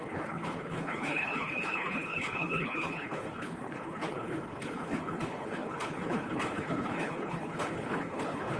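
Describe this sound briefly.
Paper-plate sheet-making machine running steadily, a loud mechanical clatter of rollers and conveyor with fast, regular clicking.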